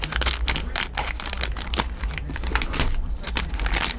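Thin clear plastic packaging bag crinkling and crackling in irregular sharp bursts as it is handled and opened by hand.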